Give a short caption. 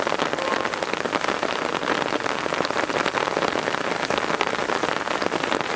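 Heavy rain falling steadily onto hard surfaces in a downpour, an even hiss of patter with no breaks.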